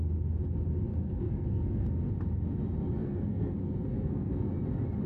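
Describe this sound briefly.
Airbus A320neo cabin noise during takeoff and initial climb: a loud, steady low rumble of the jet engines at takeoff power, with a steady hum tone running through it.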